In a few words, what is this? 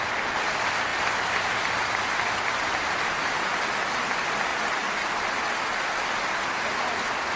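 applause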